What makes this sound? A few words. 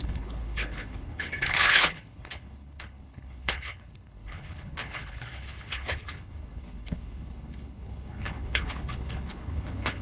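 cordless drill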